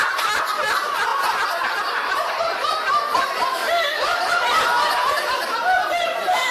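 A group of men laughing together, several voices overlapping.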